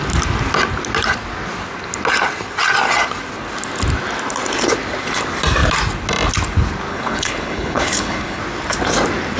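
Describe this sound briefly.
Close-miked mukbang eating sounds: a metal spoon clinking and scraping on a plate as rice is scooped, with mouth sounds of chewing rice and chicken soto.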